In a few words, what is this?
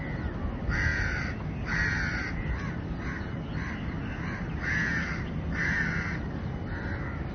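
crow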